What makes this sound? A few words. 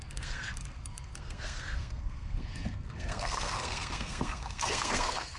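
water splashing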